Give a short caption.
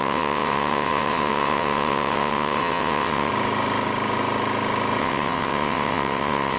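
Craftsman push mower's small single-cylinder engine running steadily at a constant speed, its oil half replaced with Dura Lube; the engine has a knock and low compression.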